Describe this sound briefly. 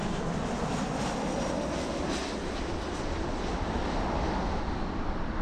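Airbus A330-300 jet engines running as the airliner taxis slowly and turns onto the runway.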